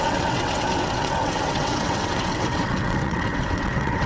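Countertop blender-cooker's motor running at high speed, blending a thick date and chistorra purée: a loud steady whine over a rushing noise. The purée is coming together.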